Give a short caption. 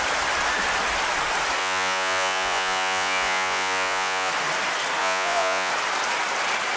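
Theatre audience applauding, a steady even clapping.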